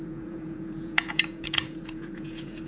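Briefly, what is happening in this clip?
Hard plastic clicking and clattering in short bursts as inline skate wheels and a clear moulded plastic piece are handled and knocked together, over a steady low hum.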